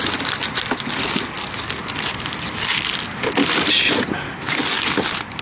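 Clear plastic sleeves of firework ball shells crinkling and rustling as they are handled against their cardboard box. The sleeves crackle with many small clicks and get louder in a few bursts through the middle and toward the end.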